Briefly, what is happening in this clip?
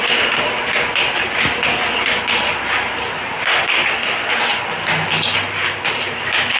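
Light footsteps on a hard indoor floor, with clicks from the phone being handled.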